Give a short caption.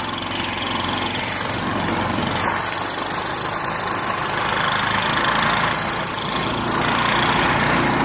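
Engine of an over-snow vehicle running steadily under way, with a dense rushing roar of wind and travel.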